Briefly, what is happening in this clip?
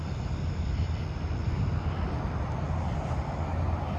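Steady low rumble with a hiss above it, unchanging and without distinct events.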